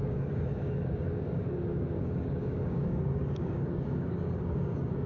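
Steady engine and road noise heard from inside a moving car's cabin.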